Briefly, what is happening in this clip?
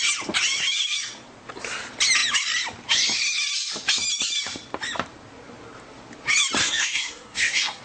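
A fox's high-pitched squeaking calls, coming in a string of short bursts with brief pauses between them.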